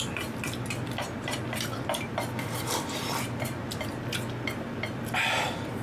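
Chopsticks clicking and tapping against thin aluminium ramen pots, in many light, scattered taps. About five seconds in comes the loudest sound, a short slurp of broth drunk straight from the small aluminium bowl.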